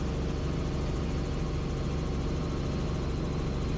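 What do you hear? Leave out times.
Helicopter in flight: a steady, loud drone of engine and rotor, with several constant tones over a low rumble.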